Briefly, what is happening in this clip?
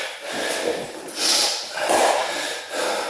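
A man breathing hard from exertion during burpees and squats.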